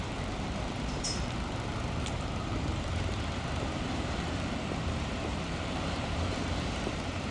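City street traffic: a steady low rumble of cars passing on a wide road.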